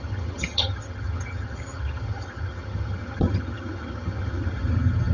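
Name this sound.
clicks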